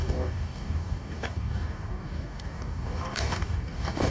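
A catcher in full gear dropping to his knees in the dirt to block during a blocking drill: two sharp knocks of gear about two seconds apart, the second louder, with faint grunts over a low wind rumble on the microphone.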